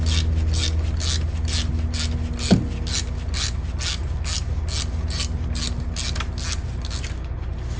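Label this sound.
ratchet wrench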